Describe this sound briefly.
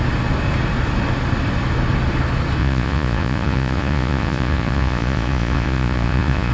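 Steady low rumble of vehicle engines running, with a constant low hum and no breaks or distinct events.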